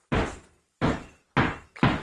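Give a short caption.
Basketball dribbled hard on a carpeted floor.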